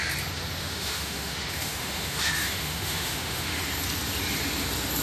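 Low rumble of an approaching train, slowly growing louder, with a few faint bird chirps.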